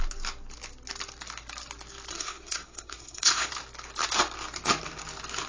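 Foil wrapper of a Topps 2019 Series 1 baseball card pack crinkling and tearing as it is ripped open by hand: a run of crackles with louder rips about three and four seconds in. A low thump comes right at the start.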